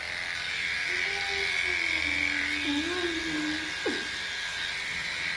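Electric pet clipper buzzing steadily as it shaves a cat's fur. From about a second in, a long, low, wavering moan rises over it, followed by a short falling cry about three and a half seconds in: the cat complaining while it is held down.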